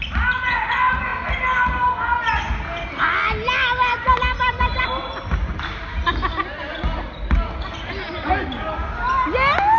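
Basketball bouncing on a gym floor during play, with players' shouts and calls echoing around the hall.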